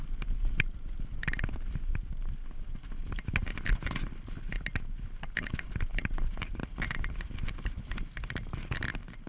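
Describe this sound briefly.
Mountain bike ridden fast over a bumpy grass and dirt trail: continuous rattling and clicking from the bike over the rough ground, with a low wind rumble on the rider's camera microphone.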